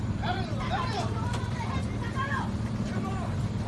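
A flatbed tow truck's engine idling with a steady low hum, under several men's voices shouting close by.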